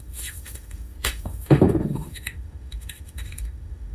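Black PVC electrical tape being wrapped round a cable sheath and torn off the roll, with a sharp click a little over a second in and a louder knock just after; light handling rustles around them.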